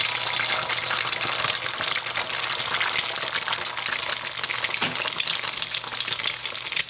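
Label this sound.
frying egg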